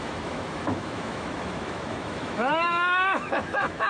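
Fast river water rushing and churning, with a brief knock about a second in. Near the end a man lets out a long rising shout, then a few short excited calls.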